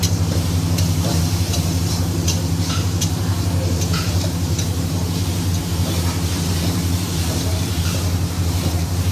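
A spatula stirring and scraping prawn and potato masala as it fries and sizzles in a metal kadai, with scattered clicks of the spatula against the pan. A steady low hum runs underneath.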